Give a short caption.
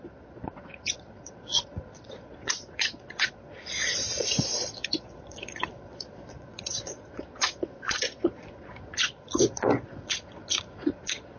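Close-miked eating of spicy fire noodles: short slurps, wet mouth clicks and chewing.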